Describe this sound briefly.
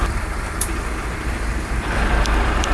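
A sport-fishing boat's engine running with a steady low rumble.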